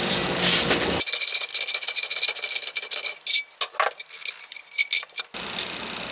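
Small metal parts of a disassembled electric blower being handled: softer rubbing at first, then a quick, irregular run of light metal clinks and taps that stops suddenly near the end, leaving quieter handling noise.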